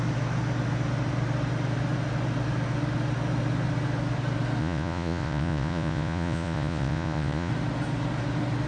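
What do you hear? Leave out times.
Lincoln conveyor pizza oven running, its blower fans giving a steady low hum.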